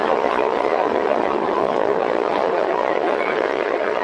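Steady roar of a Falcon 9 first stage's nine Merlin 1D engines climbing through ascent, heard as an even rushing noise without pulses.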